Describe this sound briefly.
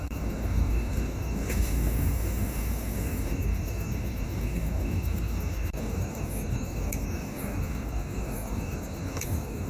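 Crickets chirring steadily at night over a low rumble.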